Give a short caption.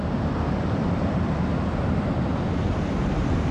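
Rushing river water spilling over a low weir and churning through a rocky channel.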